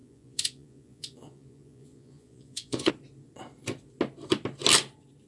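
Hand crimping tool squeezed shut on an insulated ring terminal, crimping it onto a wire. A couple of single clicks come first, then a quick run of sharp clicks and snaps from about two and a half seconds in, with the loudest near the end.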